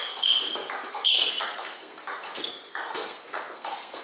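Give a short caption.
Table tennis ball clicking back and forth off rubber bats and bouncing on the table in quick rallies of doubles play.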